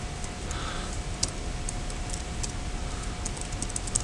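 Computer keyboard typing: a few short bursts of faint, scattered key clicks, more of them in the second half, over a faint steady hum and hiss.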